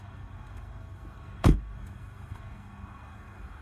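A vehicle door on a Ford Expedition Max shut once with a single heavy thump just under two seconds in, over a steady low background rumble.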